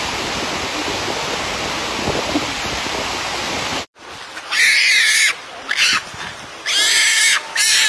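A steady rushing noise cuts off abruptly a little under halfway through. It is followed by about five harsh crow caws in quick succession over some four seconds.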